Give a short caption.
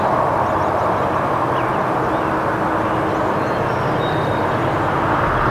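Distant drone of EMD diesel locomotives working upgrade, a steady low hum slowly getting louder as the train approaches. Small birds chirp now and then over it.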